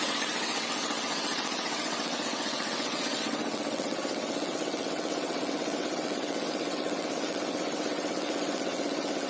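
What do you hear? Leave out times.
Sawmill's large circular saw running steadily under power, with a steady hum.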